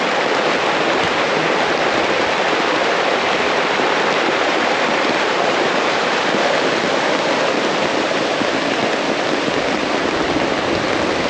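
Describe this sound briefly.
Steady rain falling, a dense even hiss.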